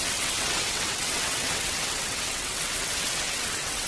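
Loud, steady hiss like static, even throughout, with no distinct knocks or tones.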